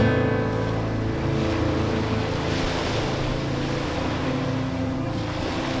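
Small sea waves washing up onto a sandy shore, the rush swelling about two and a half seconds in and again near the end, over a steady low drone.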